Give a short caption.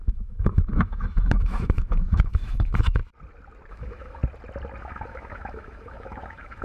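Water running in a stream: a steady, flickering rush.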